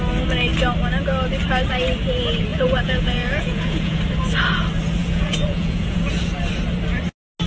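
Steady drone of an airliner's cabin noise, engines and air vents, with a constant low hum, under a woman's talk in the first half. The sound cuts out for a moment near the end.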